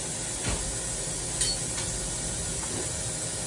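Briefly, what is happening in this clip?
Kitchen tap left running into the sink, a steady rush of water.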